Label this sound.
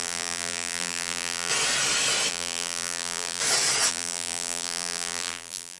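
butane torch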